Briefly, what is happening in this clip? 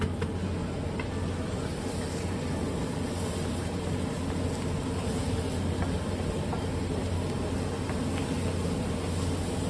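Sliced onions, chopped tomatoes and spice powder sizzling on a large flat griddle (tawa) as a metal spatula stirs and scrapes them, with a few sharp clicks of the spatula against the griddle, over a steady low hum.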